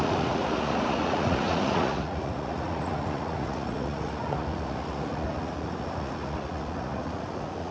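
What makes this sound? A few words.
road traffic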